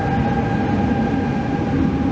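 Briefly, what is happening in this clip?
Double-deck RER electric trains moving through an underground station: a steady rumble of wheels on rail, with the traction motors' whine sliding slowly down in pitch.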